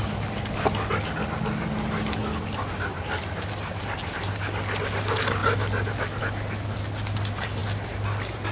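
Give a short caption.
A husky panting quietly, with faint scattered clicks and rustles.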